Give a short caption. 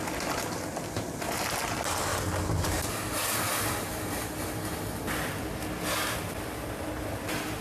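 Plastic instant-noodle packet crinkling as the dry noodle block is crushed inside it by hand. Later the noodles are in a wok of boiling water and are stirred with wooden chopsticks, in irregular bursts of noise.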